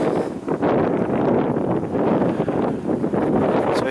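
Wind buffeting the microphone: a steady, rough rushing noise with no other sound standing out.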